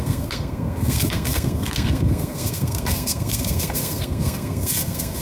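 Malaysian ringgit banknotes being counted by hand: paper rustling and flicking, with scattered crisp snaps of single notes over a low, muffled handling rumble.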